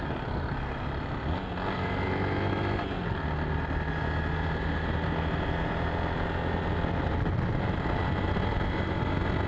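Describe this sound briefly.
Honda NXR Bros single-cylinder four-stroke motorcycle engine under way.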